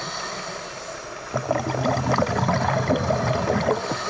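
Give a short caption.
Scuba diver breathing underwater through a regulator, with two long bursts of exhaled bubbles rumbling.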